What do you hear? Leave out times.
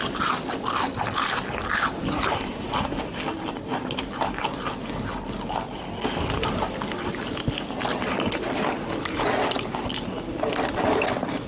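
A person biting and chewing sauce-covered French fries, giving many short crunching clicks that come in clusters.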